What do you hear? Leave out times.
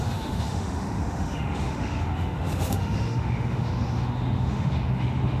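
Low rumble of a vehicle engine.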